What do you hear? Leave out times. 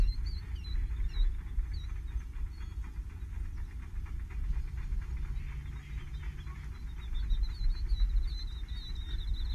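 Wind buffeting the microphone with a low, uneven rumble.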